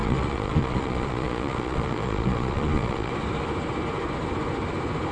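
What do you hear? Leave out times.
CC206 diesel-electric locomotive running at a standstill, a steady engine hum with a held tone, coupled to a wagon.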